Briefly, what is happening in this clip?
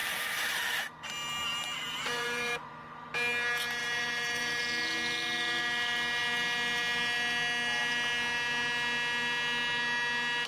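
Saeco Odea Giro Plus II super-automatic espresso machine pumping water through the brew unit to pull a shot. A rushing hiss comes first.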